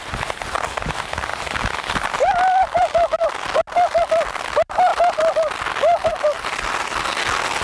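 A bank of firework fountains spraying sparks all at once with a dense, steady crackling hiss. From about two to six seconds in, a run of short warbling tones that rise and fall, a few each second, sounds over the crackle.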